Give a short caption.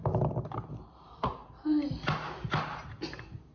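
Kitchen knife chopping carrots on a cutting board: a string of sharp, irregularly spaced knocks as the blade strikes the board.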